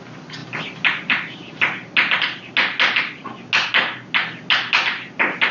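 Chalk writing on a blackboard: a run of short strokes and taps, about two or three a second, coming louder from about half a second in.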